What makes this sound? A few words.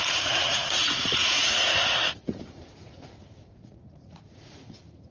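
gunfire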